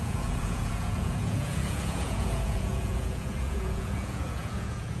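Steady low rumble of a motor vehicle engine, swelling a little in the middle.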